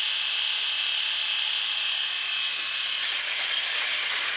Shaver, Cheap Rotary shaver, In hand and in use.
Chin, Beard, Rotary, Buzzing, Clipper, Clean, arm-pit, Buzz, Hair, Battery-Operated, Hum, Shave, Legs, Electric, Hair-cut, Stubble, Shaver